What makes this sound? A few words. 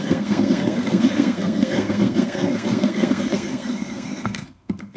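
pencil sharpener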